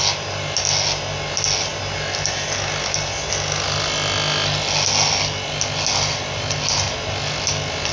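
Electric hair clippers buzzing steadily while being run over the scalp in a buzz cut, with short sharp clicks now and then.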